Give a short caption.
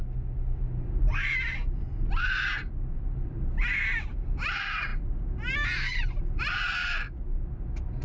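A young child's high-pitched screams.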